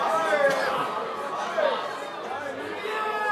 Loud party, drunk crowd
Party, chatter, cheer, club, crowd, drunk, loud, people, shout, walla